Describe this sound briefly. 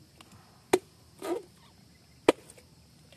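Steady high insect drone with a few faint chirps.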